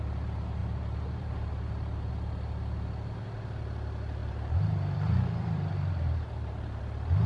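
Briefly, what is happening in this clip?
2024 BMW X5 facelift xDrive30d's 3.0-litre straight-six turbodiesel idling at the exhaust, with short throttle blips.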